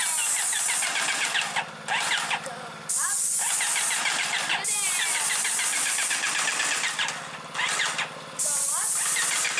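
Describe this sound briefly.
Airless paint sprayer at work.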